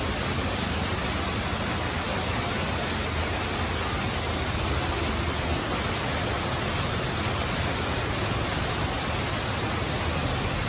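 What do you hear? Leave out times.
Very heavy rain pouring down onto a flooded street, a steady dense hiss.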